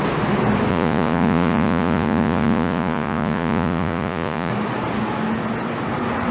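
Steady road-traffic noise on a city street beside an elevated expressway, with a low, steady hum underneath.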